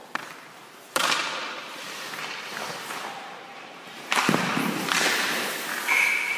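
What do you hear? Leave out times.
Hockey pucks being shot with a stick and striking goalie pads and the boards: about eight sharp cracks and thuds, each ringing out in the echo of an indoor ice rink.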